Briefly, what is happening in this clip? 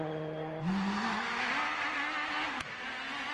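Rally cars driving a tarmac special stage at racing speed, one after another. The engines rev hard and drop in pitch again and again through gear changes and braking for corners.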